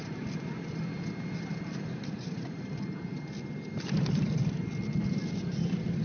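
Airliner cabin noise on landing: a steady hum of engines and airflow with a faint high tone over it. About three and a half seconds in it becomes louder and rougher as the plane touches down and rolls along the runway.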